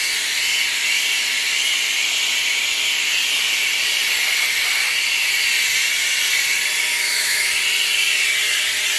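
Ryobi 1600 PSI electric pressure washer spraying steadily through its foam cannon attachment with the soap shut off, so only plain water comes out: a continuous hiss of the high-pressure water jet, with a faint steady hum underneath.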